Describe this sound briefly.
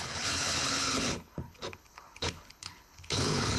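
Cordless drill boring through a plastic kayak hull with a dull bit.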